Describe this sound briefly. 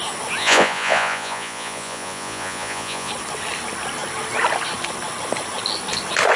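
Water splashing in several separate bursts.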